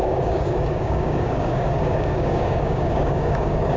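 Dubai Metro train running along its elevated track, heard from inside the carriage: a steady, even low running noise of wheels and motors.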